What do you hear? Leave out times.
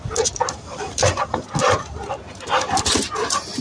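Two dogs, one a German shepherd, sparring in play. They pant, with irregular short scuffling and mouthing sounds as they grapple.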